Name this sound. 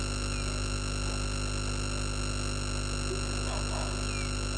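electrical hum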